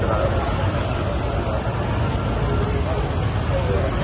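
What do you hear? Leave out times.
Many small motorbike engines running at walking pace close by, mixed with the chatter of a large crowd on foot.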